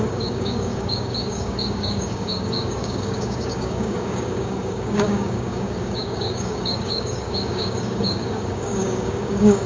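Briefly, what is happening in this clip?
Honeybees buzzing steadily around an open hive as its frames are lifted out, from a colony of old winter bees that the beekeeper finds a little nervous. A few light clicks of the hive tool and wooden frames sound now and then.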